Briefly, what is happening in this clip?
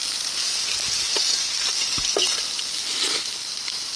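Turkey pieces frying in a pan over campfire embers: a steady sizzle with a few faint pops.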